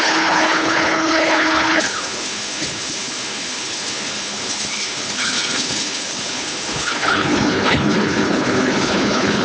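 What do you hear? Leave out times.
Amada ITS-2 25.12 CNC press brake running.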